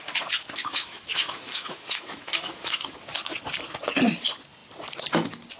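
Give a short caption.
Close-up eating sounds.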